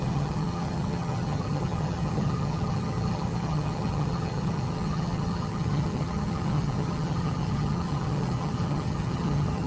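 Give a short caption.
Cockpit noise of a Cessna 208B Grand Caravan in flight: the single Pratt & Whitney Canada PT6A turboprop and its propeller running with a steady drone under a constant hiss. The plane is descending on approach.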